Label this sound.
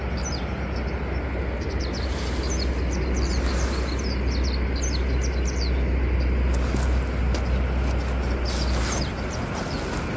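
bird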